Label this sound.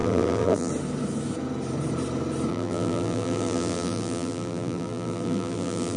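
spray gun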